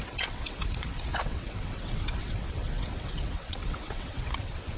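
Screwdriver driving the end-cap screws into the small electric drive motor's metal housing: scattered light metallic clicks and taps, several in the first second and a half and a few more later, over a low steady rumble.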